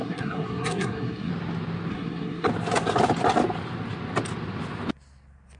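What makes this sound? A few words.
hand work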